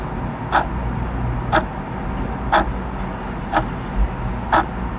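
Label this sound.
clock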